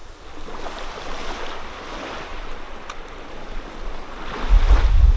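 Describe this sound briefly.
Sea waves washing up on the shore.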